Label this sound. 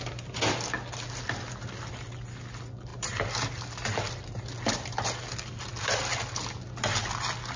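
stirring spoon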